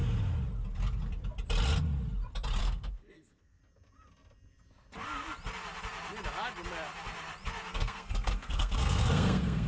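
Jeep Wrangler TJ engine revving under load, then cutting out about three seconds in as it stalls on the climb. After a short quiet, the starter cranks with an even pulsing for a few seconds and the engine catches and revs again near the end.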